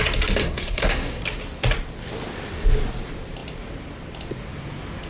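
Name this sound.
keyboard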